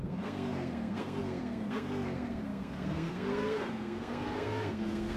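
Car engine accelerating hard through the gears, its pitch climbing and dropping back about four times as it shifts up.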